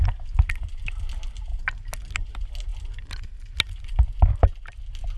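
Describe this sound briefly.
Water sloshing and gurgling around a camera at and below the sea surface, over a low rumble, with scattered sharp clicks and knocks.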